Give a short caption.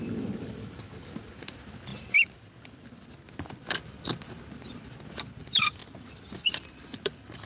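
Handling noise from a handheld phone while climbing over a fallen log: a low rubbing rumble with scattered knocks, taps and short squeaks.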